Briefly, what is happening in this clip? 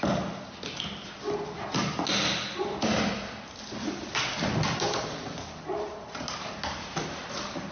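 A box cutter slitting the packing tape on a cardboard carton, and the cardboard flaps being pulled open and bent back. Several sharp knocks and thuds against the box, with short scraping and tearing sounds between them.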